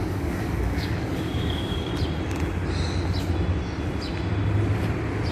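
Steady low rumble of street traffic, with short high bird chirps about once a second.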